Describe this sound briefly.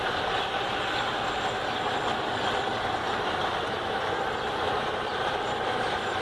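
Freightliner Cascadia semi truck's diesel engine idling steadily, a close, noisy rumble with a faint steady tone above it.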